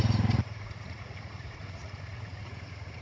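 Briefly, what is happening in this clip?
A small engine running with a low, rapid pulsing beat.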